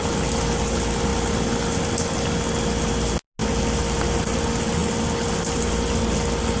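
Octopus simmering in soy sauce and oil in a frying pan: a steady bubbling with a few small pops over a steady hum. The sound cuts out for a moment midway.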